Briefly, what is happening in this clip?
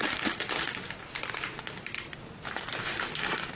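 Small clear plastic zip bags of round diamond painting drills crinkling as they are handled, a continuous run of quick, irregular crackles.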